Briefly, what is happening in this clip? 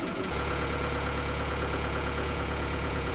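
Narrowboat's diesel engine running steadily.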